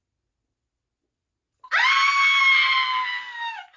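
A high-pitched scream held for about two seconds, starting about two seconds in and dipping slightly in pitch as it trails off near the end.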